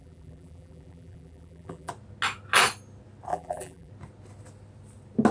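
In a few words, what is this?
kitchen containers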